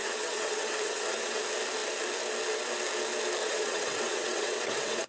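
Cordless drill-driver running steadily, driving a screw into the brass plug of a padlock body held in a vise, then stopping suddenly about five seconds in.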